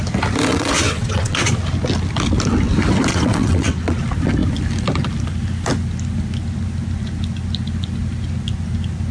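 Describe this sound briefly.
A cat purring close up.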